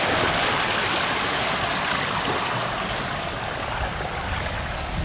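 Water rushing down an open fibreglass water slide as a rider slides down it, a steady splashing rush. A low, uneven rumble builds in the last second or so.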